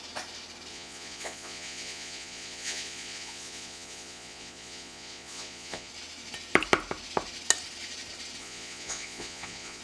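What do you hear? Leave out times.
A spoon stirring sauce in a small stainless steel bowl, with liquid poured in from bottles.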